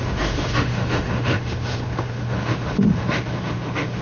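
An Australian Shepherd bitch panting faintly while whelping, with a brief louder sound about three seconds in.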